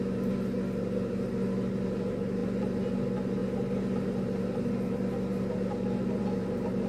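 A steady low mechanical hum with several held tones, unchanging throughout.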